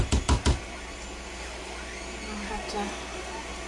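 A spatula knocked rapidly against the edge of a soap mold, about six taps a second, shaking off thick soap batter; the tapping stops under a second in, leaving a low steady hum.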